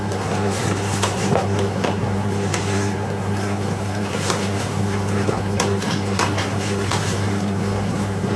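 Scattered wet squelches, small clicks and soft knocks of hands pressing raw chicken legs down into a stainless-steel pan of wine marinade and chopped vegetables, over a steady low hum.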